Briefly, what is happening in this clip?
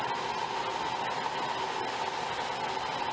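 DAMA GMDC-3100 CNC plate drilling and cutting machine running: a loud, steady mechanical hiss and hum with a constant whine, while its gas torch burns marking lines into the steel plate.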